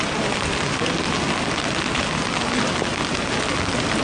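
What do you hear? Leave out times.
Steady rain falling, with a dense patter of drops striking close to the microphone.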